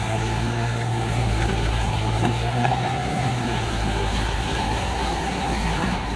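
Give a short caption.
Swaraj 843 XM tractor's three-cylinder diesel engine running steadily under load while it pulls a trailer up a sandy ramp.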